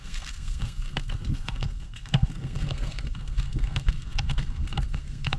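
Mini shar-pei trotting along a dirt trail with a GoPro strapped to its harness: a quick, uneven run of footfalls and knocks as the camera mount jostles and rubs with each stride, over a low bumping.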